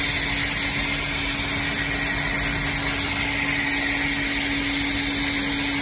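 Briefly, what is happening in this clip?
Wire flattening machine running steadily: an even motor hum with constant high-pitched whines as the wire is drawn through the rollers and guide pulleys.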